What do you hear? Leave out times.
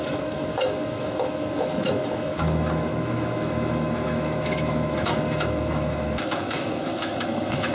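Scattered sharp clicks and knocks of hands working among cables and metal hardware in a radio equipment rack.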